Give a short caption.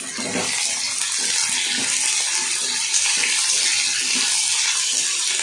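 Sliced onions sizzling in hot oil in a kadai.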